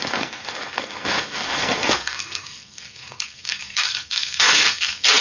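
Plastic packaging and bubble wrap crinkling as they are unwrapped by hand, with several louder bursts of crinkling in the second half.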